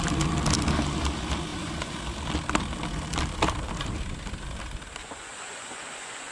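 Wind rushing over a bike-mounted action camera's microphone with road noise as a road bike rolls slowly and slows down, easing off as it goes, with a few sharp clicks. About five and a half seconds in it drops to a quieter steady hiss.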